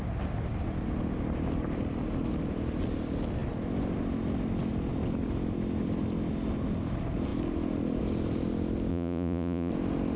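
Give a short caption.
Yamaha WR250R's 250 cc single-cylinder four-stroke engine running under way. Its note dips briefly several times with throttle changes and climbs slowly in between, over a steady low noise.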